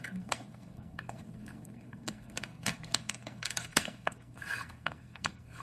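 Hands handling a homemade model rocket as its top cap is fitted on over the packed parachutes: scattered sharp clicks, scrapes and crinkling, busiest about two and a half to four seconds in.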